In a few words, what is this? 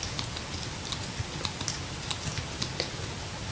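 tatting shuttle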